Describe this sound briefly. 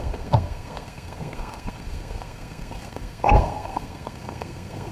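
Gloved hands handling the throttle position sensor wiring connector and pulling out the safety pins used as probes: a few faint clicks and small knocks.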